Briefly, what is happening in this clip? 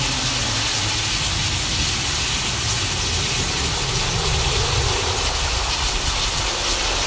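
Simulated thunderstorm.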